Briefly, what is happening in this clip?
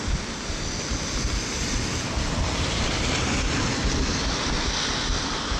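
Rain falling on an umbrella held overhead and a steady hiss of rain, with wind buffeting the microphone as a low, uneven rumble.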